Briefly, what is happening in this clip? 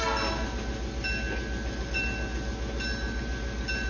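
GP7 diesel locomotive's horn sounding the grade-crossing pattern: two long blasts, one short, one long.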